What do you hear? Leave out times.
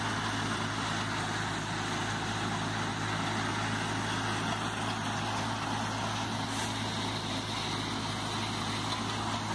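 Bean threshing machine running steadily: a constant mechanical drone with a strong low hum that does not change.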